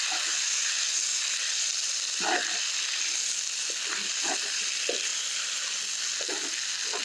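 Fresh rice noodles sizzling steadily in hot oil in a pan, with a cooking utensil scraping and prodding at them now and then to break them apart.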